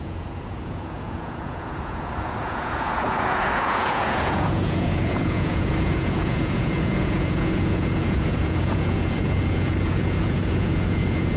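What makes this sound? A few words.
engine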